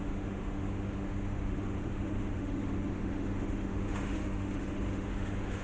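A steady low mechanical hum with a constant drone, the background noise of the room, with a brief faint rustle a little after three and a half seconds in.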